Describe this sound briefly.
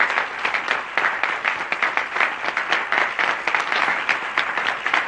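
Ballroom crowd applauding steadily, many hands clapping at once.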